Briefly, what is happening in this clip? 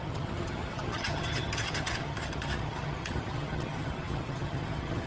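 Light clicks and taps of small parts being handled, scattered irregularly over a steady low hum.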